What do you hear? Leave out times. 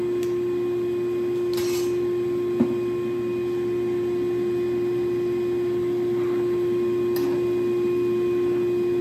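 A steady low hum with a few light knocks and clicks.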